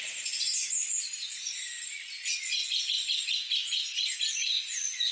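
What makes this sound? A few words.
birds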